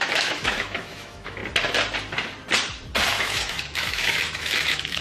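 Plastic packaging crinkling and rustling as it is handled, with small hard clicks and clinks from the bagged adhesive hooks and screws and the wire shelf parts.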